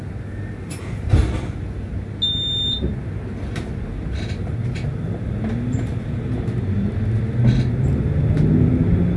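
Tram pulling away: a low rumble with scattered knocks from the wheels on the track, and from about halfway the traction motors' whine rising steadily in pitch as it gets louder. A short high beep sounds about two and a half seconds in.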